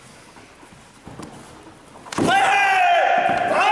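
A sharp impact about two seconds in as the karate fighters clash, followed at once by a loud, long shout: a kiai, with the referee's call joining in.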